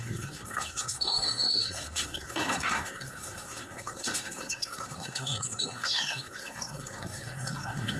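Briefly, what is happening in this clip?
Water trickling steadily in a small decorative rock fountain.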